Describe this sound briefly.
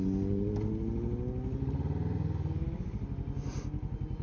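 Kawasaki ER-6n's parallel-twin engine accelerating.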